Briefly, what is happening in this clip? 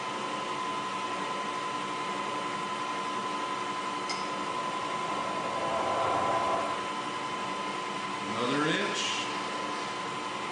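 Vertical milling machine spindle running with a steady high whine while a center drill spot-drills a row of holes in steel.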